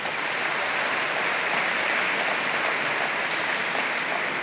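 Audience clapping: steady applause from a crowd seated at tables.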